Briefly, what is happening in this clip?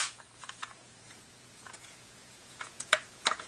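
Hard plastic clicking, knocking and scraping as the two halves of a polymer vise block for an AR-15 upper receiver are handled and pulled apart.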